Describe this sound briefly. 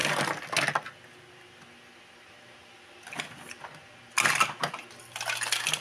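Plastic toy cookware, lids and cut-fruit pieces clattering and clicking against each other and the table as they are picked up, moved and dropped into a plastic basket. The rattling comes in bursts.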